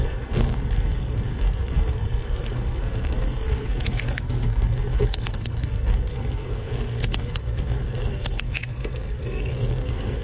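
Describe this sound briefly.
Steady wind and road rumble from moving along a road.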